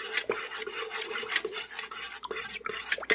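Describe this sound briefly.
Metal stirrer scraping and clinking against the bottom and sides of a metal candle-wax pouring pitcher in quick, continuous strokes, mixing fragrance oil into the melted wax.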